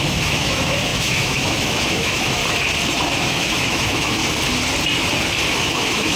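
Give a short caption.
Hailstorm: a steady downpour of hail and rain on the ground and surfaces, with scattered sharper ticks of stones striking.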